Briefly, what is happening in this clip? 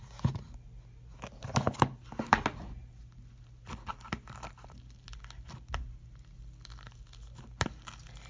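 Sticky Rice Krispie slime being poked and pulled apart by fingers in a plastic container.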